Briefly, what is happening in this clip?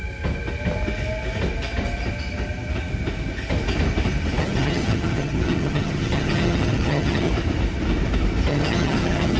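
Hanshin electric train running past close by over pointwork.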